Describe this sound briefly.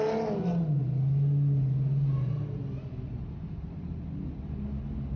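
Car engine revving.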